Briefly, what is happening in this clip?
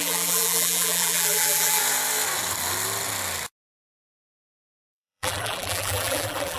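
Pulling pickup truck's engine running hard under heavy load as it drags a weight-transfer sled, its pitch climbing, dipping and climbing again.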